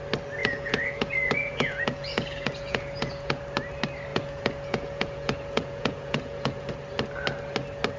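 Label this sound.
robotic lawnmower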